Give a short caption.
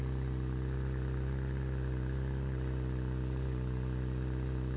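2012 Kawasaki Ninja ZX-6R's inline-four idling steadily through a Competition Werkes slip-on exhaust with the baffle in.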